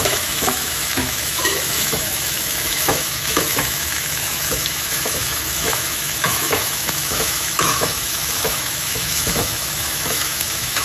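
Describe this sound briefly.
Sliced onions sizzling as they fry in hot ghee in a steel kadhai, with a metal ladle scraping and clinking against the pan as they are stirred.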